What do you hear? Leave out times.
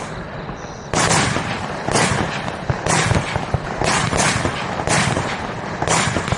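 Compound firework cake with 16 mm tubes firing a continuous barrage.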